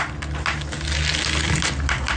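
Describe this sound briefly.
Plastic toy construction vehicles, an excavator and a dump truck, scraped and pushed through sandy, gritty dirt: irregular crunching scrapes and sharp clicks.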